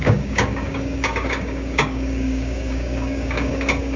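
Kobelco hydraulic excavator's diesel engine running steadily as its bucket digs into sandy soil, with irregular sharp metallic clanks and knocks from the bucket and arm.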